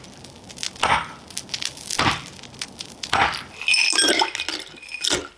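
A pickaxe chopping into driveway ice: four sharp blows about a second apart. Near the end, chunks of ice clink into a drinking glass.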